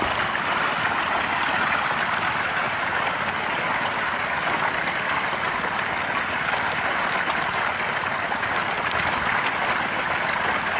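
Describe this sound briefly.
A packed school of fish thrashing and splashing at the water's surface in a feeding frenzy over feed thrown into the pond: dense, continuous splashing that keeps up without let-up.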